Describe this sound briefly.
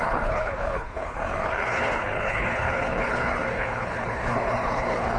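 A car engine running as the car drives along a street.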